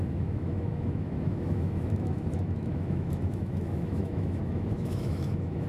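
Steady cabin noise of an Airbus A319 airliner on approach with flaps extended: the low rumble of engines and airflow heard from a window seat over the wing, with a faint steady hum.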